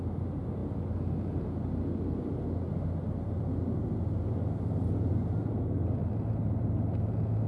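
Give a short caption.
Steady low drone of an engine running.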